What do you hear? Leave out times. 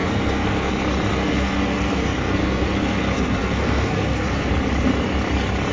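Quad-bike (ATV) engines running steadily at riding speed: a continuous, even drone with no pauses.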